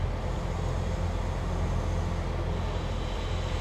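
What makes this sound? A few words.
inflating sponson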